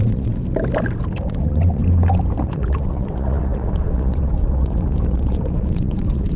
Kos, Greece, amongst the stones